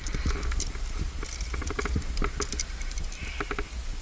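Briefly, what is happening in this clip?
Climbing gear handled on the rock: scattered metallic clicks and clinks of carabiners and a cam as protection is placed in a crack and clipped, over a steady low rumble.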